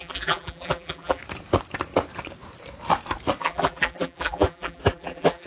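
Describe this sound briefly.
Close-miked eating: wet chewing and crunching of kimchi and noodles, a dense run of small mouth clicks.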